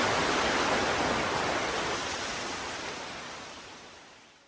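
A steady, even hiss that fades out over about four seconds and stops just before the end.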